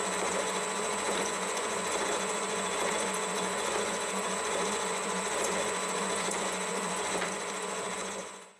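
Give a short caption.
Gear hob on a milling machine's high-speed head cutting teeth into a gear blank.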